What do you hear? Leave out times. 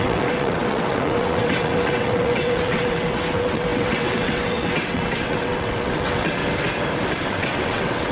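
VL80S electric locomotive hauling a freight train past at close range.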